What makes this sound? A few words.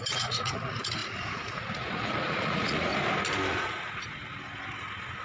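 wrench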